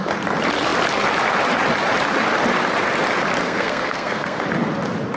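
Audience applauding, steady at first and fading out over the last second.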